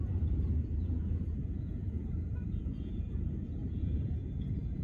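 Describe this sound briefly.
Low, uneven rumble of outdoor wind buffeting the microphone.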